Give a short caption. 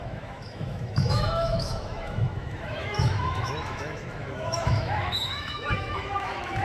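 Basketball being dribbled on a hardwood gym floor, repeated thuds echoing in the hall, with players and spectators calling out over it.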